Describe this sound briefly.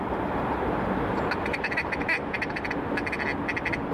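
Duck quacking in quick runs of short, evenly spaced quacks.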